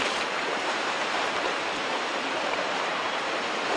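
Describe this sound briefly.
Steady rushing of churned-up seawater and waves surging and washing around a freshly launched ferry hull and against the quay.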